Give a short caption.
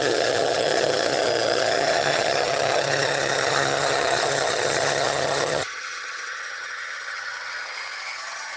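Cordless TICHOP TJS-18-B jigsaw running and sawing a curve through a thick wooden board.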